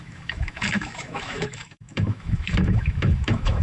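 Small wooden outrigger boat on open sea: water slapping the hull with light knocks and handling of the fishing line. It is faint at first, drops out briefly about halfway, then comes back louder with more low knocks.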